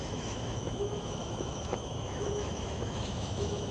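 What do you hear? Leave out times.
Steady high-pitched insect chorus of tropical rainforest, an unbroken whine with overtones.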